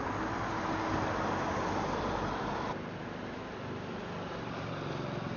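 Steady city street ambience with traffic noise, an even hum of vehicles without distinct events; it drops slightly in level about three seconds in.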